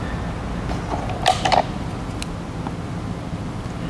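A quick cluster of sharp clicks about one and a half seconds in, followed by two softer clicks and a faint one a little later, over a steady low hum.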